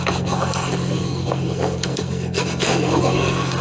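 A décor rub-on transfer being rubbed down onto slats: faint, scratchy rubbing with scattered small ticks.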